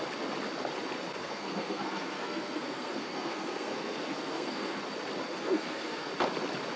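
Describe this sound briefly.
Small rocky stream flowing over boulders in a steady rush, with a few sharp clicks scattered through it as hands work stones in the water.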